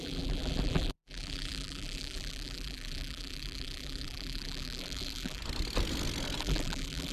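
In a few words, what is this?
bicycle ride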